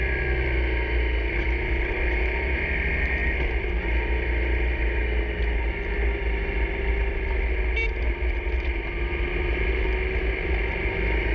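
Honda CRF250's single-cylinder four-stroke engine running steadily under way, its pitch drifting gently with throttle, with heavy wind rumble on the camera microphone.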